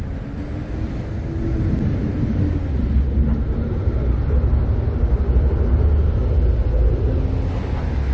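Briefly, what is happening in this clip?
Steady low rumble of city traffic.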